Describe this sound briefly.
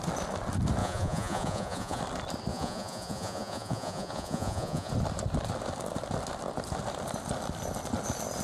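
Hoofbeats of a palomino quarter horse gelding on the soft dirt of an arena as it is ridden around the pen: irregular dull thuds over a steady background hiss.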